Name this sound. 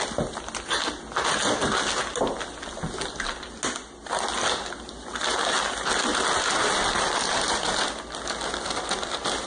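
plastic tarp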